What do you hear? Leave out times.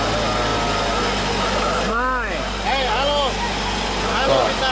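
Off-road 4x4's engine running steadily, heard from inside the cab, with people talking over it now and then.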